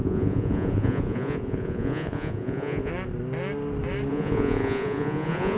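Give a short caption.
Snowmobile engine running under throttle, its pitch rising and falling again and again as the rider works the throttle.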